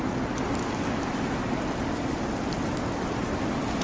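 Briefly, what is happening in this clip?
Steady ambient noise bed: an even, rain-like hiss with a low rumble underneath and faint scattered ticks, unchanging throughout.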